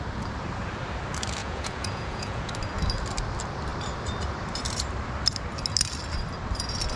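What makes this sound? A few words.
climbing gear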